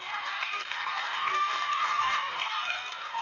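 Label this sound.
referee whistle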